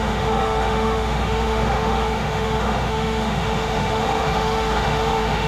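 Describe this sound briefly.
Eagle 9700 wheel trencher running steadily as it digs, with other heavy equipment working alongside.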